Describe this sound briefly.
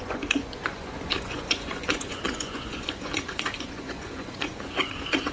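Close-miked wet chewing of dumplings soaked in chili oil, with many quick mouth clicks and smacks.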